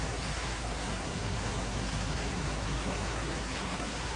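Steady rushing background noise with a low hum, under a faint murmur of people's voices.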